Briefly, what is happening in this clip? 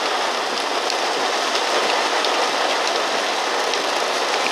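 Steady heavy rain on a car's roof and windshield, heard from inside the car, with the wash of water under the wheels on a flooded road. Scattered sharp ticks of single drops land throughout.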